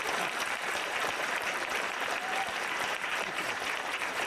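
Audience applauding: a roomful of people clapping steadily.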